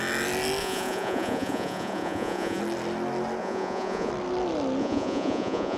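Drag-racing cars launching and accelerating hard away down the strip, a Jeep Grand Cherokee SUV and a Camaro. The engine's pitch climbs and drops sharply at two upshifts, the first just over half a second in and the second about four seconds in, with a burst of tyre and wind noise as the Jeep goes past at the start.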